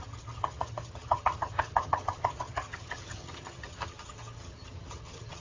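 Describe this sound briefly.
Plastic parmesan cheese shaker shaken over a pan of sauce.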